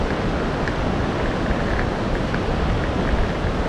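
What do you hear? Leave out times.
Steady wash of surf on a rocky shore, mixed with wind buffeting the microphone.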